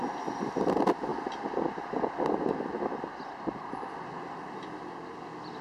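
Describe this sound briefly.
Metra commuter train's diesel locomotive working hard as the train pulls away, with wind gusting on the microphone.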